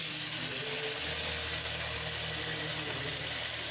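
Marinated chicken pieces tipped from a steel bowl into a hot pan of onion-tomato masala, setting off a steady sizzle that starts suddenly as the meat goes in. A steady low hum runs underneath.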